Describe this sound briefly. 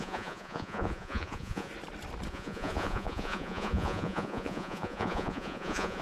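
Mountain bike riding down a rocky trail: wind buffeting the camera microphone with a low rumble, over a constant clatter of tyres on loose stones and the bike rattling over rocks.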